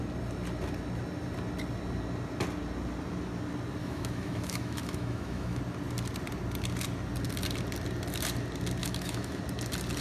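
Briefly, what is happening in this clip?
Cardboard packaging and plastic cookie wrappers rustling and crinkling as they are handled and torn open.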